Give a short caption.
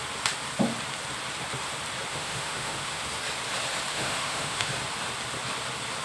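Pounded garlic, shallot and ginger paste sizzling steadily in hot oil in a wok, with a few faint clicks along the way. The paste is being fried until it turns golden and fragrant, before the curry powder goes in.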